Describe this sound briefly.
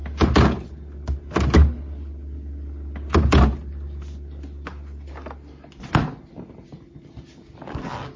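Samsung RF44A5002S9 refrigerator doors being handled, giving several heavy thunks.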